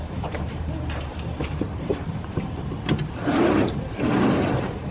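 A sliding mesh screen is pushed open along its track, with a longer scraping slide about three seconds in and a shorter one after it. Short high chirps that drop in pitch come several times over a steady low hum.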